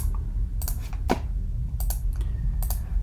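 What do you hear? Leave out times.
Computer mouse and keyboard clicks: about a dozen short, sharp clicks at irregular intervals as the 3D viewport is turned around.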